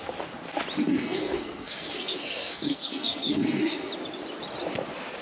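A small bird twittering outdoors: a quick run of high chirps about one and a half to two and a half seconds in, with a few soft low thuds.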